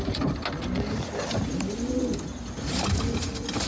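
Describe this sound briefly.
White Inglizi owl pigeons cooing: repeated low, rising-and-falling coos. Scattered sharp taps and knocks come through.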